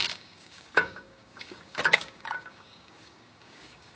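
A few sharp metallic clinks and taps of hand tools and loose nuts and washers being handled during hub disassembly, after a power tool's whine cuts off right at the start.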